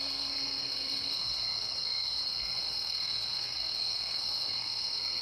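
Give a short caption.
Crickets chirping steadily as a night-time ambience.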